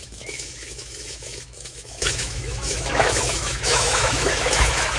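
Water trickling and lapping in a small above-ground pool as people move through it, faint at first and louder from about two seconds in.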